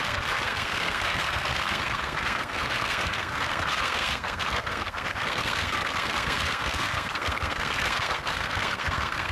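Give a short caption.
Steady rush of wind and road noise from a motorcycle cruising at motorway speed: a rough hiss with a low rumble underneath.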